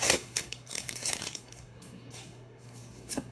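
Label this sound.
foil wrapper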